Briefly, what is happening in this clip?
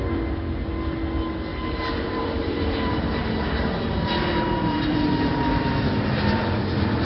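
Twin-engine widebody jet airliner passing low overhead.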